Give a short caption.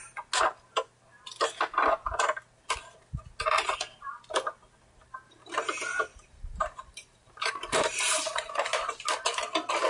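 Hard plastic toy vehicle being handled and moved about, clicking and rattling in short, irregular bursts with brief pauses.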